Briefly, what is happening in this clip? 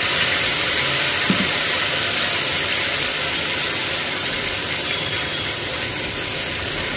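Ghewar batter sizzling and frothing in hot ghee, a dense, steady sizzle that slowly eases as the froth settles and the lattice sets.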